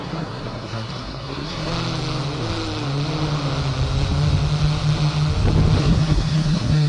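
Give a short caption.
Quadcopter drone's motors and propellers humming close to the microphone, their pitch wavering up and down, with strong wind buffeting the microphone.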